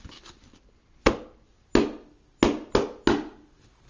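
Five hand taps on a cardboard tissue box, played as a rhythm: two evenly spaced taps, then three quicker ones.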